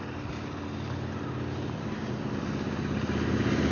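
A motor vehicle's engine running with a steady low hum that grows gradually louder.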